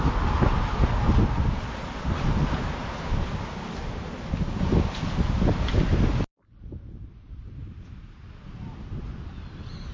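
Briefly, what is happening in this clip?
Wind buffeting the microphone while walking, a loud low rumbling rush.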